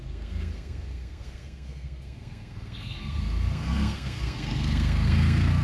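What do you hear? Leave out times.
A motor vehicle passing by.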